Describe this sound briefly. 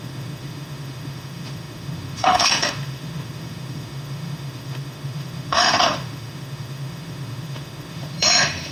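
A hand working soft, sticky yeast dough in a glass bowl as flour is mixed in.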